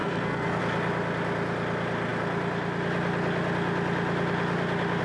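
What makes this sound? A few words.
tractor engine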